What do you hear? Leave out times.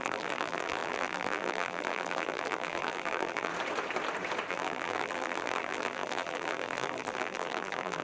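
Large audience applauding in a standing ovation: steady, dense clapping that does not let up.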